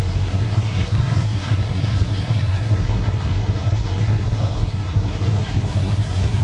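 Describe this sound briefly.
Lead GE AC44i diesel-electric locomotives of a loaded ore train working hard up a grade, with a steady deep engine rumble.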